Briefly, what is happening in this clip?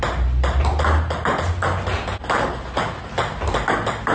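Table tennis ball clicking sharply again and again as it is served, struck by the paddle and bounces on the tabletop: a backspin serve and a topspin serve.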